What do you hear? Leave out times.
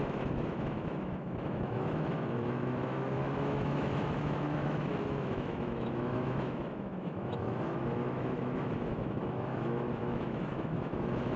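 Motorcycle engine running under way, heard from the bike itself.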